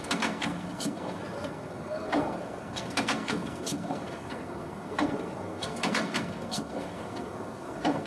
Stockum, Düsseldorf, Deutschland - düsseldorf, trade fair, hall 15
Inside hall 15 of the Düsseldorf trade fair during the DRUPA. The close up recorded sound of of a folder machine.
soundmap nrw - social ambiences and topographic field recordings
Düsseldorf, Germany